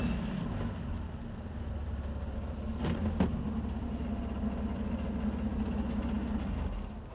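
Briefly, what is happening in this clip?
WWII German military vehicle engine ticking over steadily.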